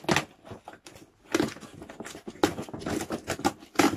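Cardboard shipping box being torn open by hand: the flaps rip and scrape, and the cardboard crinkles in irregular bursts, with a few louder tears.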